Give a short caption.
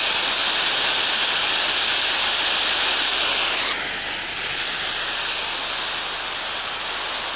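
Steady background hiss with no distinct events, from old VHS tape noise and outdoor air.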